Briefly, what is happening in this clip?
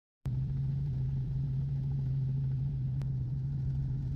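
Helicopter running overhead: a loud, steady drone.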